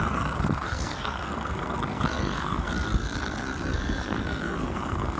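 A steady, engine-like drone with a wavering whine, over wind buffeting the microphone.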